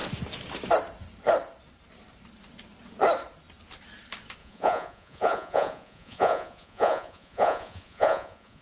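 A dog barking repeatedly, about ten sharp barks at uneven intervals, with a gap of nearly two seconds after the first two and quicker barks in the second half.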